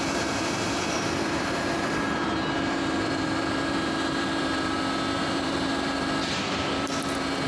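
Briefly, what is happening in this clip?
Hydraulic press running with a steady pump drone as its ram comes down on a steel wristwatch, with a few sharp cracks as the watch gives way.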